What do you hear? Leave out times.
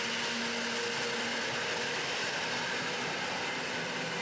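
EN57-series electric multiple unit accelerating past: traction motors whine, climbing in pitch, over wheel-and-rail rumble.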